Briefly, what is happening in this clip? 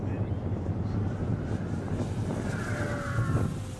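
Wind buffeting the microphone.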